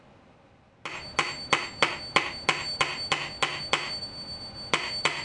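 Small hammer tapping a steel axle-driver rod, about a dozen light metallic taps at roughly three a second with a short pause before the last three, each with a high ringing tone. It is driving a wheel axle into the wooden body of a Pinewood Derby car.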